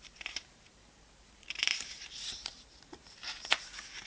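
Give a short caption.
Pages of a glossy paper CD booklet being turned one after another.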